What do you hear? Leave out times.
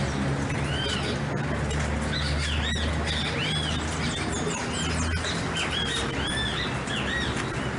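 Carib grackles chirping and calling, a steady run of many short, quick notes.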